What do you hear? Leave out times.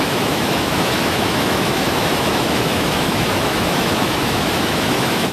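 Loud, steady rush of river whitewater pouring down a granite rock chute.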